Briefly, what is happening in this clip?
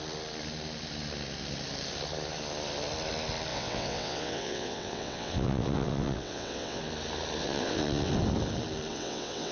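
Pressure washer running steadily while it blasts the concrete foundation and stucco clean.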